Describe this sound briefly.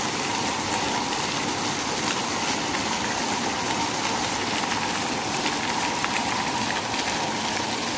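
Indoor fountain: many vertical water jets falling back into a shallow pool, a steady splashing rush of water.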